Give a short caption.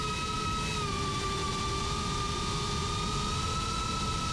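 GEPRC Crown HD cinewhoop FPV drone's motors and ducted propellers whining steadily in flight.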